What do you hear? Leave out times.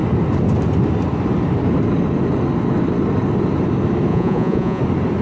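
Steady running noise of an HGV container lorry heard from inside its cab while driving: diesel engine and road noise.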